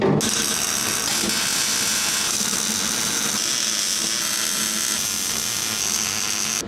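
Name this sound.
bandsaw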